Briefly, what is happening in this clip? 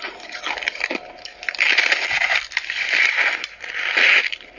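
Freezer frost crunching and crackling without a break.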